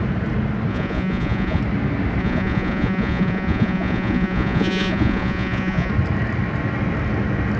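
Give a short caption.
Steady road and engine rumble inside a moving car's cabin, with one short click late on.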